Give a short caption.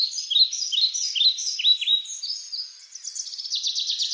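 Songbirds calling.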